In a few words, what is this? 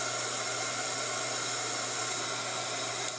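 heat gun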